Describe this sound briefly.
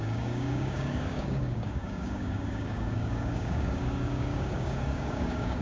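Land Rover Defender 90 Puma TDCi diesel engine pulling hard at full throttle through the gears on a 0–60 mph run, heard from inside the cab. Its pitch climbs in each gear and drops at each gear change, several times.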